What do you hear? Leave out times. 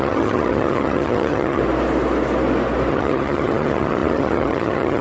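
Steady rushing background noise with a constant low hum underneath, unchanging throughout.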